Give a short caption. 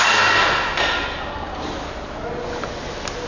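Masking tape being pulled off its roll.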